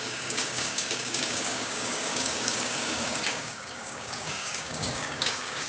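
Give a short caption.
Water running hard, like a tap or bath filling.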